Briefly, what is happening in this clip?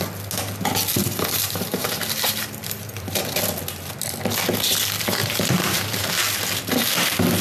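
Clear plastic wrapping and bubble wrap crinkling and tearing as they are pulled and cut off a cardboard-boxed package, in irregular rustling spells full of small crackles.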